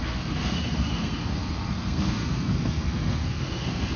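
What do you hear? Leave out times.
Loud, steady rumble of warehouse sorting-line machinery and conveyors.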